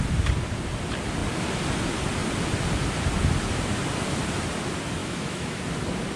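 Sea surf washing against a rocky shoreline, with wind buffeting the microphone as a steady low rumble.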